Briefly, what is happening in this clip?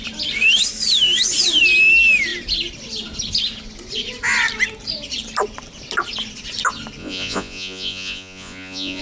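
Rose-ringed parakeet calling.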